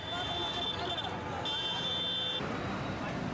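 Road traffic and vehicle noise, with two long, high-pitched steady beeps, each about a second long, near the start.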